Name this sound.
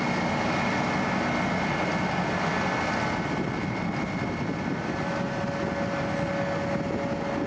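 asphalt paver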